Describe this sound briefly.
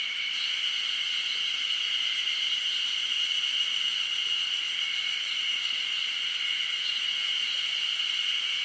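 Continuous chorus of insects, a high, even buzz with a fainter, slightly lower band beneath it.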